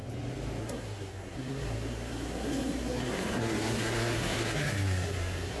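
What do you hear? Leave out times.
A motor vehicle's engine running.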